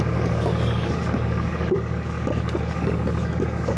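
A steady low machine-like drone, with a few sharp knocks and clunks from a wooden two-wheeled handcart of wet clay being wheeled and tipped out.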